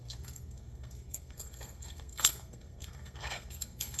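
Metal keys on a key holder jingling and clinking as they are handled, with one sharper clink about halfway through.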